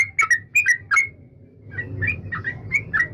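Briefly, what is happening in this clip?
Yellow-vented bulbuls (trucukan) calling in long, rapid trills of repeated bubbling notes.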